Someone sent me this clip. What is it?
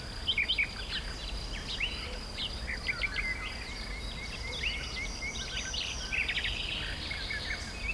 Soundscapes > Nature
AMBPark Park trail spring morning bird dominant FK Local
Recording done on a bench by a walking-running trail.
birds, nature, trail